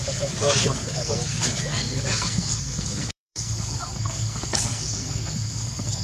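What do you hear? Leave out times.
Outdoor ambience dominated by a steady high-pitched insect drone.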